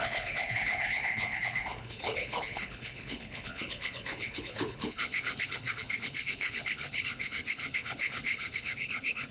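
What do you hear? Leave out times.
A flat steel scraper blade scraping thick rust off the iron handle of old pincers in quick repeated strokes, a harsh, gritty rasp with short pauses.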